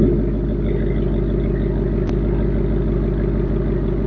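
Ford Mustang GT's 5.0-litre V8 through its factory active exhaust with the resonators deleted, dropping back from a rev in the first half second and then idling steadily.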